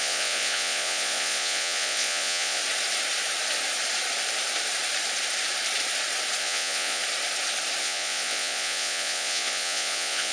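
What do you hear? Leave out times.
Heavy storm rain pouring down, a steady, even hiss without a break.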